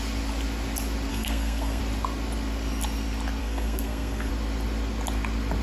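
Baby monkey eating yogurt: small scattered clicks and wet smacks of eating, over a steady low hum.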